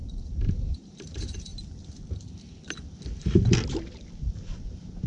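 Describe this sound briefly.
Metal clinks and jangles of an Alabama umbrella rig's wire arms and jig heads being handled while a small bass is unhooked.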